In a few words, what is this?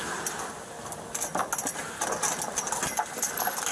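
chain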